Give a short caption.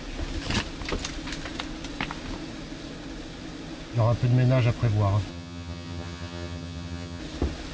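A swarm of German wasps (Vespula germanica) buzzing steadily around a disturbed nest, with a few brief rustles and knocks breaking in.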